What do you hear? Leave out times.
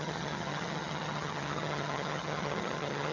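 Versatile Delta Track tractor driving on its rubber tracks, its Cummins diesel engine running steadily under the rolling rumble of the track undercarriage on wet gravel.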